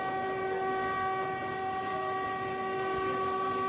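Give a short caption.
Duro Dakovic narrow-gauge diesel railcar's horn sounding one long, steady blast as the railcar nears a tunnel, over the railcar's running noise heard from the cab.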